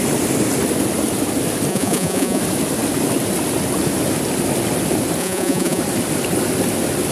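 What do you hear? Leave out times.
Small forest waterfall pouring over rocks and a fallen log into a pool.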